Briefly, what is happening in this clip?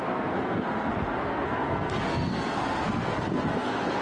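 City street traffic noise at a busy intersection: a steady din of passing cars.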